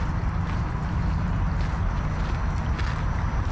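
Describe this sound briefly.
Steady rushing outdoor noise with a strong, uneven low rumble, and a faint tap now and then.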